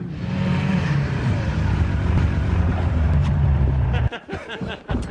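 Snowmobile engine running under power, steady, then cutting off abruptly about four seconds in.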